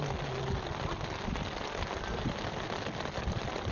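Rain falling on an umbrella just above the microphone: a steady hiss dotted with many small, irregular drop ticks.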